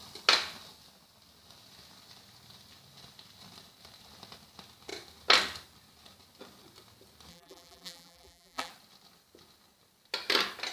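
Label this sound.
utensils on grill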